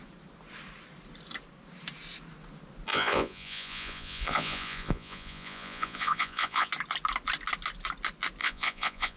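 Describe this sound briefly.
Long chopsticks beating raw eggs in a plastic bowl.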